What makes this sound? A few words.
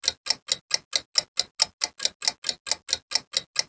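ticking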